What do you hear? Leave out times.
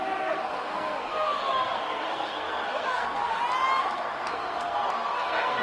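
Swim-meet crowd cheering and yelling on the swimmers during the race: many voices overlapping into a steady din.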